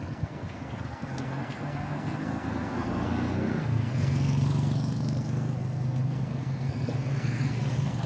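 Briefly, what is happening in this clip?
Road traffic passing on a wet road, heard from a moving bicycle.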